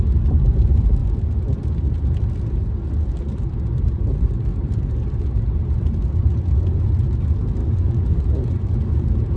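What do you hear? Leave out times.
Steady low rumble inside a car driving on a wet freeway: engine and tyres on rain-soaked pavement, with faint ticking of raindrops on the windshield over it.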